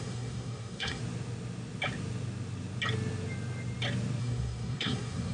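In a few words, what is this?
clock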